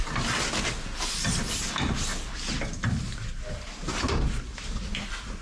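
Irregular metal clinks, knocks and scraping as the steel lift arms and pins of an Ursus C-360-3P tractor's rear three-point linkage are handled and fitted. The sharpest knocks come about one and a half seconds in and again about four seconds in.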